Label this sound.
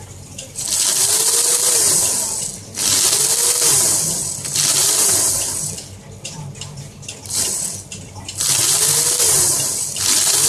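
model train motor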